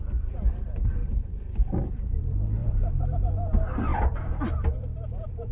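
Suzuki Jimny engine running at low revs, heard from on board, with a few sharp knocks and voices over it.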